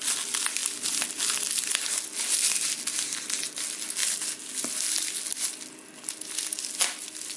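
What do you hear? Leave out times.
Plastic bubble wrap crinkling and crackling as it is handled and pulled open, with many small sharp crackles throughout.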